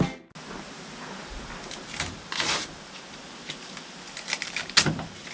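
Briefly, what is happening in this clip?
Scattered light clicks, rubs and rustles of hands handling the excavator's painted travel levers and the paper and plastic masking around them.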